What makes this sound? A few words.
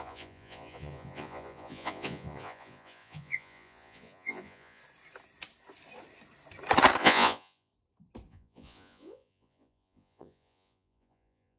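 handling noise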